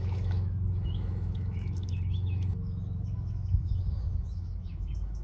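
Water dripping and lightly splashing as a hand works through pond weed in a garden pond, with faint bird chirps early on and a steady low rumble underneath.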